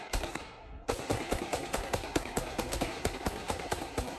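Gunshots fired in quick succession: two shots, then from about a second in a fast, even string of roughly six shots a second.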